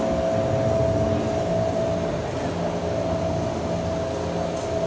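Steady droning hum with several held tones over a low rumble, heard aboard a dark-ride boat moving through a darkened tunnel.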